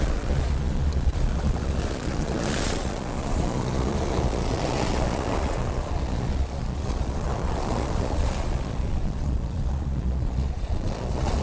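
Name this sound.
waves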